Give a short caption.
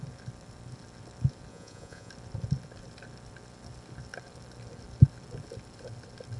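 Muffled underwater sound from a diving camera: scattered faint clicks and knocks.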